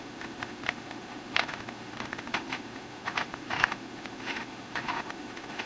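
3x3 Rubik's cube being turned by hand, its plastic layers clicking and clacking in quick, irregular turns as the final-step algorithm is run through, over a steady low hum.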